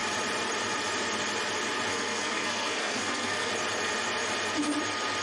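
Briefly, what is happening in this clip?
Metal lathe running at speed, its spindle and gear train giving a loud, steady mechanical whir with a faint steady whine.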